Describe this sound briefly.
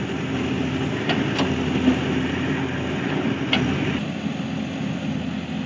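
Diesel engines of a backhoe loader and a tractor running steadily.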